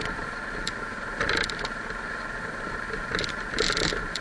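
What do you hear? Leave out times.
Single-cylinder dual-sport motorcycle riding a gravel track, heard from a camera mounted on the bike: a steady engine drone with frequent irregular sharp knocks and rattles from bumps and stones.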